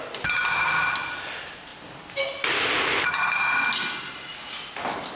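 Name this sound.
weight plates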